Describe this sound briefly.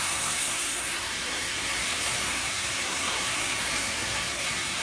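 Large vertical log band saw and its carriage running while sawing timber: steady machine noise with a few sharp knocks.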